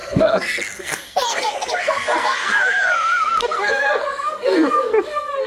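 A toddler laughing hard in repeated belly laughs, with a high wavering squeal about halfway through.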